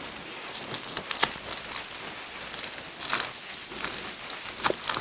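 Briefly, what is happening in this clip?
Fingers squeezing bubble wrap filled with green goo in a mock pimple extraction.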